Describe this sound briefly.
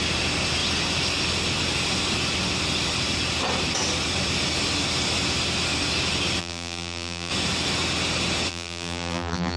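Steady hiss of steam from a standing steam locomotive.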